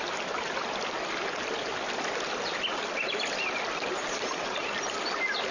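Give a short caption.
Shallow, rocky mountain river flowing steadily over stones, a constant rush of water. Birds call now and then over it.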